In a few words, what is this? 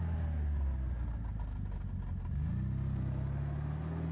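car engine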